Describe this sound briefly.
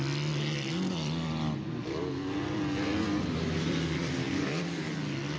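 Motocross bike engines racing, revving up and falling back over and over as the riders open and close the throttle.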